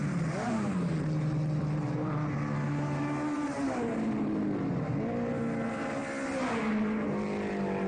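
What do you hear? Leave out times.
Historic saloon racing cars running at speed past the trackside, one after another. Their engines rev up and drop in pitch over and over as each car goes by and changes gear, with several engines often heard at once.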